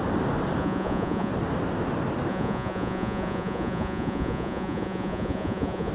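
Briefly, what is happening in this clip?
Engine and pusher propeller of a Polaris flying inflatable boat flying past.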